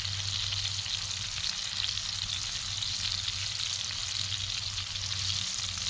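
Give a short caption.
Steak sizzling steadily in a Lodge cast-iron skillet over a wood fire, a constant hiss of frying.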